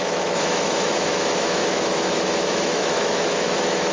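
Asphalt paver running steadily as it lays fresh asphalt over the milled road surface: an even, dense engine and machinery noise with no change in pitch.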